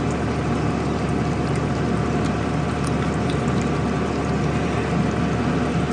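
A pit bull puppy gnawing and licking raw chicken: faint, wet chewing and smacking with a few scattered ticks, over a steady hiss.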